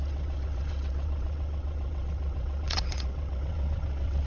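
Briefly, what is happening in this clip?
Steady low rumble of a vehicle on the move.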